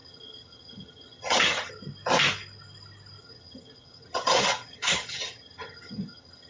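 Kitchen knife chopping through a red onion onto a cutting board: four sharp chops, two about one and a half seconds in and two more about four and a half seconds in.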